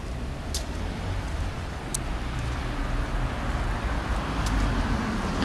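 City street traffic noise with a heavy low rumble on a handheld phone's microphone, growing a little louder toward the end. Three sharp clicks come through it.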